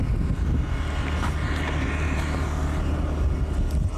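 Motorcycle engine running at a steady cruising speed, a constant low hum under road and wind noise.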